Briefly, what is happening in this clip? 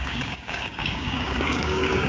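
Cars driving past on a wet road, their tyres hissing through the water.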